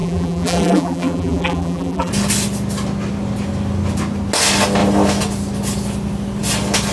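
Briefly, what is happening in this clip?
Unballasted microwave oven transformer humming steadily while its high voltage arcs into a plasma TV panel.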